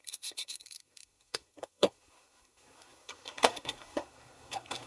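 Scattered light clicks and taps of hands and a screwdriver handling a plastic dome-camera mount. About three seconds in, a faint steady background noise comes in, with a few sharper clicks over it.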